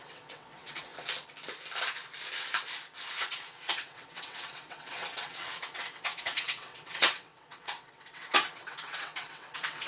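Clear plastic blister packaging of a toy action figure crinkling and crackling as it is handled and pulled apart by hand, in many quick, irregular bursts.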